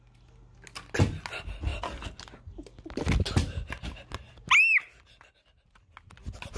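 A person voicing a hyperactive puppet: two bursts of rapid, breathy noise, then one short high-pitched squeal that rises and falls about two-thirds of the way through.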